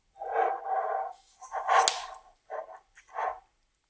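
Round metal cake tin being turned and shifted on a counter, scraping in four rubbing passes, with one sharp knock about two seconds in.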